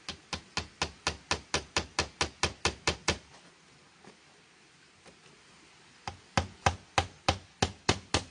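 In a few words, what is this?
hammer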